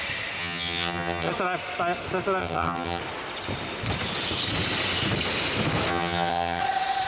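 Basketball bouncing on a hardwood court in a large, echoing hall, with players' voices and a brief call of the score partway through.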